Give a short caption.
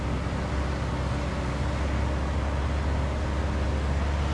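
Caterpillar 312 hydraulic excavator's diesel engine running steadily as the machine digs, with a steady whine riding over the engine's low drone.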